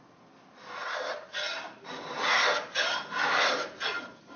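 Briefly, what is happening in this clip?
Hand plane shaving a walnut block.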